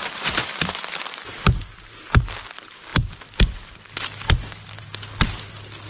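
Swedish-made axe chopping through the base of a wet green sapling: six sharp strikes about a second apart, after a couple of seconds of rustling leaves and brush.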